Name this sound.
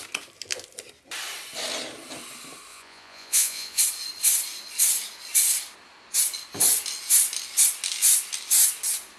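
spray paint can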